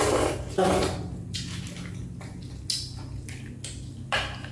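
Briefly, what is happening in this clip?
Eating noodle soup: wet mouth sounds of taking in and chewing a mouthful of noodles.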